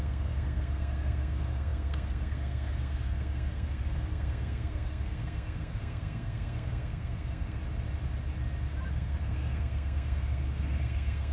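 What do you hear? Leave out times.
Fire apparatus engine and pump running steadily: a deep, continuous rumble with a steady hum.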